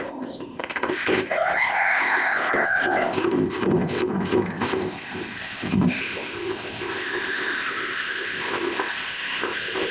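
A rooster crows once, about one and a half seconds in, ending on a falling note. Around it come sharp clicks and then a steady rattle of a ratchet wrench working on a car engine.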